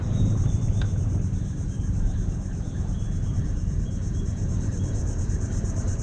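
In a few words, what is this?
insects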